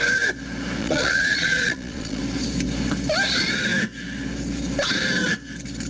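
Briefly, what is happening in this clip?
Black bear cub bawling in distress.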